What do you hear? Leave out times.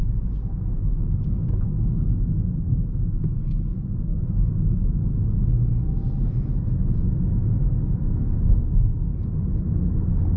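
Steady low road rumble and tyre noise from a 2022 Toyota Corolla 1.8 Hybrid hatchback being driven at city speed.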